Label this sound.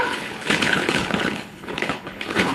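plastic bag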